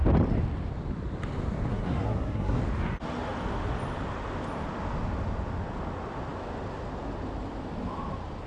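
City street traffic noise, with wind on the microphone and a louder swell about half a second in as a vehicle passes close. The noise breaks off briefly twice as the shots change.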